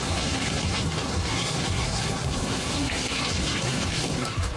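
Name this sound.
shower sprayer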